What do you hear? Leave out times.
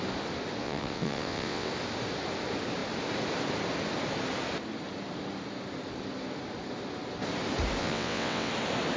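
Heavy storm surf: large waves breaking against and over a concrete pier, a continuous rush of water with wind on the microphone.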